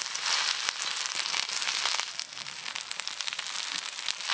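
Bottle-gourd-leaf parcels of spiced fish roe sizzling and crackling in a little oil on a hot tawa, the sizzle swelling for the first couple of seconds as they are laid in.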